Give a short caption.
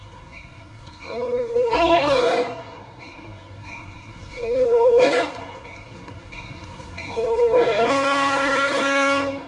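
Air horn of an approaching consist of ALCo diesel locomotives sounding four blasts.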